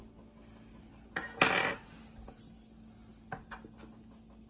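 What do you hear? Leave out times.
Metal cutlery on a wooden board.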